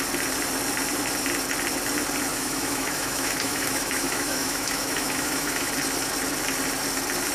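Shavette razor with a pre-cut half double-edge blade scraping through lather and stubble on the cheek: a faint, steady scratchy hiss with a few small ticks.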